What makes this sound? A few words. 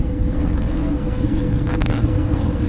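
drone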